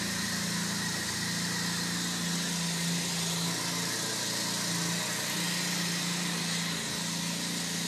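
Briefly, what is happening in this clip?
Machinery running steadily.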